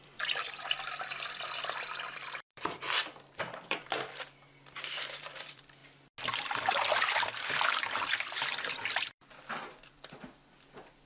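Kitchen water sounds in short clips joined by abrupt cuts: liquid rushing and pouring for a couple of seconds twice, with scattered knocks and taps of handling in between.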